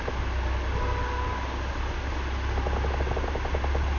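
Steady low hum under an even hiss: background room noise picked up by the microphone, with a brief run of faint rapid ticks about three seconds in.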